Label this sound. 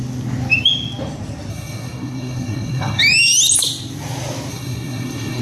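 monkey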